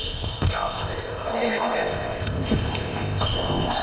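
A basketball bounces once on a wooden gym floor about half a second in, ringing in the large hall. Faint voices follow.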